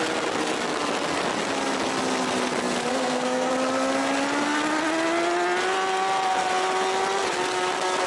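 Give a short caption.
JSB1000 racing superbike engine at full race pace, its pitch climbing, holding and dropping several times as the rider works the throttle and gears through a run of corners, over heavy wind rush.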